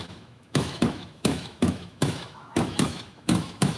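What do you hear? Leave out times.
A car's body being struck over and over.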